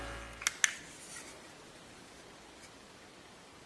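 Two short sharp clicks in quick succession under a second in, as a low hum fades away; then near silence.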